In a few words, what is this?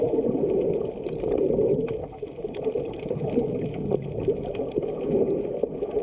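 water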